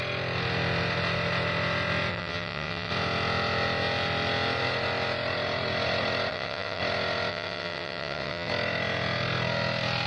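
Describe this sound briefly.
Excavator-mounted vibratory pile driver running on a steel sheet pile, with the excavator's engine running under it.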